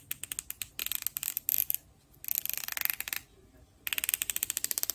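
Van Staal VR75 spinning reel's clicker ratcheting as the reel is turned by hand: fast runs of sharp clicks in three or four bursts with short pauses between, sounding really loud.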